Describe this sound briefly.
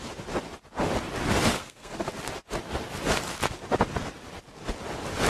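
Soft fur brushed back and forth over a binaural microphone's ear, standing in for a fluffy dog tail in ASMR ear cleaning.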